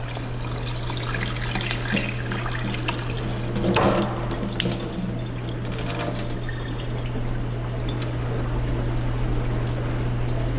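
Cloudy rice-rinse water poured from a glass measuring cup into a stainless steel sink, splashing and trickling on the metal, louder for a moment about three and a half seconds in. A steady low hum runs underneath.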